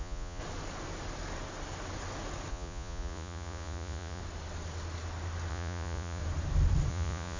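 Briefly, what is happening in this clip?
Strong storm wind and rain: a steady hiss.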